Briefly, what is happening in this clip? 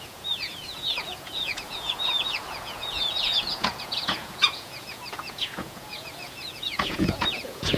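Backyard chickens calling: a dense stream of high, short chirps.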